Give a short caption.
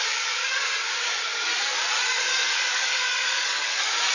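Several radio-controlled off-road racing cars' motors whining at once, their pitches rising and falling as the cars accelerate and slow around the track.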